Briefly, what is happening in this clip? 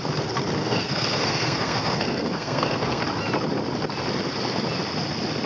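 Wind on the microphone over open sea water, a steady rushing noise with a constant high hiss.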